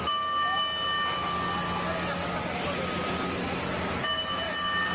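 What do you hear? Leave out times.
A fire truck engine runs with a steady low hum under a constant noisy rush.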